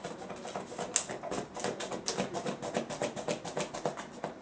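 Kitchen scissors cutting through a corrugated polypropylene (coroplast) sheet: a rapid, irregular run of short snips, several a second.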